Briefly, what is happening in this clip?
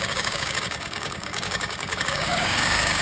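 Longarm quilting machine stitching free-motion. Its motor hum rises and falls in pitch as the stitching speed changes.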